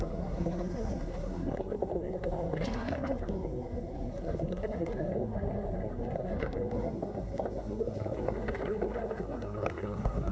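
Underwater bubbling and gurgling of a scuba dive picked up through the camera housing, with louder bubbly surges about three seconds in and again near the end, over a steady low hum.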